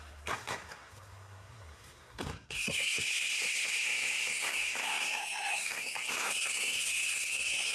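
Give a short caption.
Fireworks.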